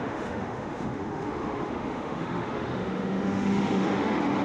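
Steady street traffic and vehicle engine noise beside a stopped city bus, with a low steady hum coming up about three seconds in.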